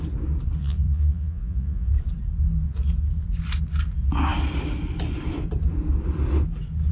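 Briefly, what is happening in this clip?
Handling noise from a tubing cutter and copper pipe.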